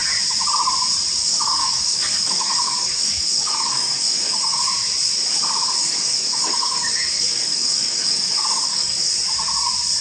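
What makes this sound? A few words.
barbet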